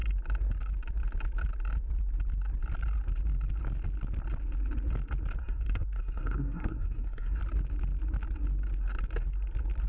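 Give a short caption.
Riding noise from a mountain bike on a rough dirt trail: a steady low rumble of wind buffeting the microphone with constant rattling and clattering from the bike and camera mount over bumps.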